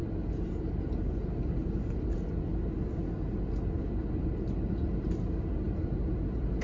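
Steady low rumble inside a car's cabin, with a few faint clicks scattered through it.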